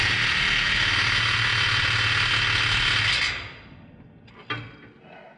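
Cordless impact wrench hammering on a bolt, very loud, tightening the drill's mounting bracket; it stops about three and a half seconds in, followed by a couple of short metallic clicks.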